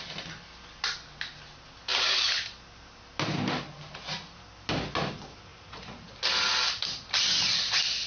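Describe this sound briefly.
Knocks and clatter of tools handled on a sheet-metal furnace cabinet.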